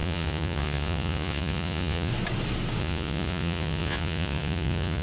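Belanger Kondor KL2 automatic car wash spraying water and soap over the car, heard from inside the cabin as a steady hiss over a low hum, with a few sharp ticks.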